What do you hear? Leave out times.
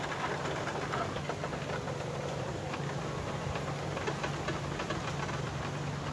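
An engine running steadily with a low, even hum, with a few light clicks over it.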